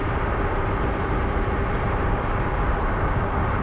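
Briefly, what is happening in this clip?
Wind rushing over the microphone and tyre roar from a Lyric Cycles Graffiti e-bike riding at road speed.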